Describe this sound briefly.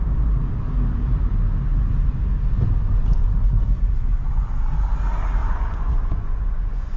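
Road noise heard from inside a moving car.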